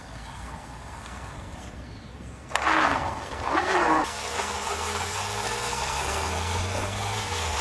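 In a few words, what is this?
RC boat motor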